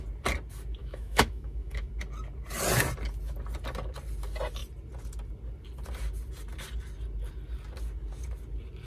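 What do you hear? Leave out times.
Paper trimmer's sliding blade cutting strips of paper.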